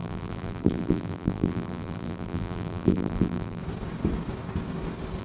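Marker pen writing on a whiteboard: faint squeaks and short taps of pen strokes, in scattered runs.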